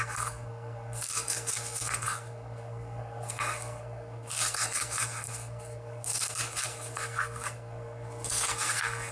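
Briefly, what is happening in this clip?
Chef's knife slicing through a raw cabbage head on a wooden chopping board.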